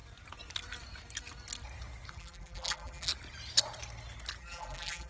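Close-up eating sounds: spit-roasted rabbit meat being bitten, torn off the carcass and chewed, heard as scattered irregular mouth smacks and clicks over a steady low rumble.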